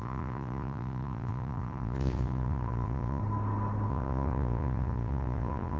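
Steady low droning hum with a thin steady tone above it, and a single click about two seconds in.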